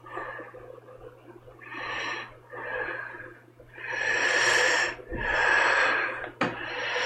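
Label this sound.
paintbrush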